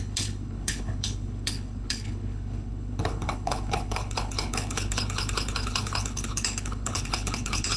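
Metal fork clinking against a small ceramic bowl while mixing a creamy herb sauce: separate clinks about twice a second at first, then, from about three and a half seconds in, fast continuous whisking with rapid clinks and scraping.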